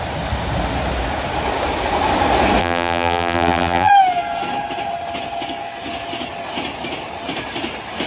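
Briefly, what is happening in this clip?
West Bengal Sampark Kranti express train approaching at speed, growing louder.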